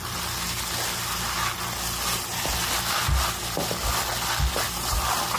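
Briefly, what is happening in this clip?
A hand covered in a plastic bag squishes and kneads raw ground meat mixed with herbs, spices and an egg in a plastic bowl, the plastic crinkling as it works.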